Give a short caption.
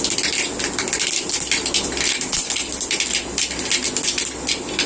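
Mustard seeds spluttering in hot oil in a kadai: a dense, irregular crackle of small pops over a steady sizzle.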